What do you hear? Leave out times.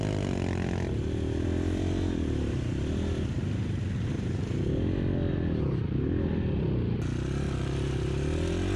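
Dirt bike engine running hard, its pitch rising and falling as the throttle is opened and closed.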